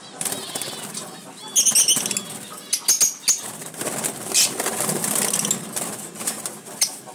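Lovebirds fluttering around a cage, their wings flapping, with shrill high chirps and sharp calls breaking in from about one and a half seconds in.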